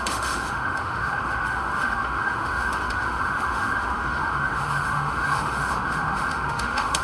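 A siren sounding steadily. Paper bags give sharp crinkles now and then, a few of them close together near the end.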